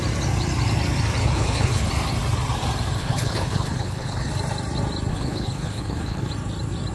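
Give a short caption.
Motorbikes passing along a dirt road.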